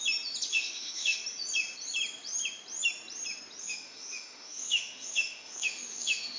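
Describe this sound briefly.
Birds calling.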